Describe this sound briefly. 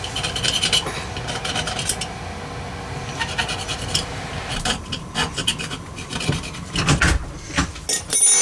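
Hands working at a switch panel, rubbing and pressing labels onto it, with scattered small clicks and taps.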